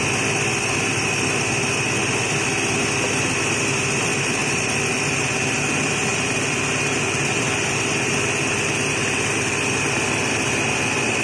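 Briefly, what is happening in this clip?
Husk and bran grinding mill running under load, driven by a small engine, as rice husk and bran are fed in to be ground into fine bran. A loud, steady mechanical drone with a constant high whine.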